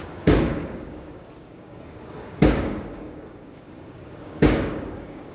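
Three heavy thumps about two seconds apart, each dying away over about a second.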